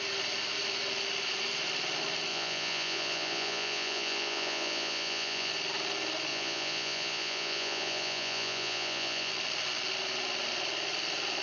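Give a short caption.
Corded DeWalt electric drill running at a steady speed as its bit grinds a hole through aquarium glass, with a steady high whine.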